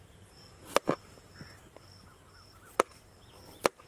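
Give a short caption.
A potato being peeled with a kitchen knife over a wooden tray: sharp, irregular knocks of the blade and falling peel on the wood. Behind it a cricket chirps in a steady, even pulse.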